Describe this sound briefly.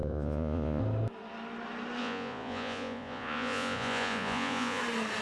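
Rally car engine: first, briefly, from inside a car, a loud engine note rising in pitch.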